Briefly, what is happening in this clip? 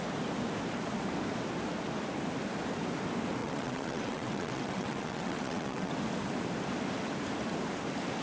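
Whitewater rapids rushing steadily, a dense, unbroken river noise.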